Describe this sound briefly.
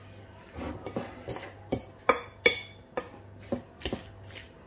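Metal fork clinking against a glass mixing bowl as cottage cheese, egg and semolina are stirred and mashed.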